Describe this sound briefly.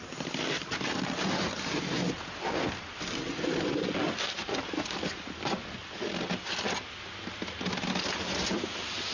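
Handling noise: the rustle of a heavy coat and fur hat with many short knocks, clicks and crackles as a door to the outside is opened and the man moves out onto the balcony.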